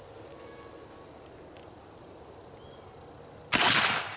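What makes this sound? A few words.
musket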